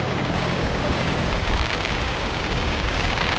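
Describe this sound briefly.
Steady rain falling on wet pavement and rooftops, an even hiss.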